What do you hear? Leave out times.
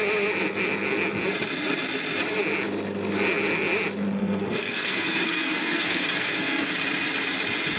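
Parkside PTBMOD 710 B2 bench pillar drill running at 500 rpm while a 12 mm twist bit cuts steel, chips curling off the bit. The motor is working hard under the load and loses some power at this low speed.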